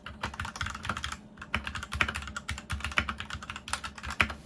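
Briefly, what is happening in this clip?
Fast typing on a Royal Kludge RK61 60% mechanical keyboard with unlubed linear red switches: a dense, uneven run of keystrokes with a few short pauses.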